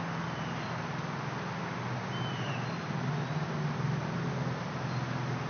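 Steady outdoor background with a low rumble, and short high bird chirps about two seconds in and again near the end.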